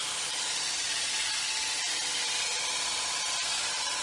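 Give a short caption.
Walnut dowel spun by a drill and sanded by hand.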